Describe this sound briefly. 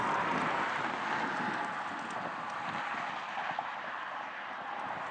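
Road traffic passing on a nearby highway.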